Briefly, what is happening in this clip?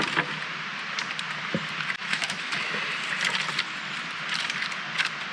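Hand saw cutting through a wooden branch in rapid back-and-forth strokes.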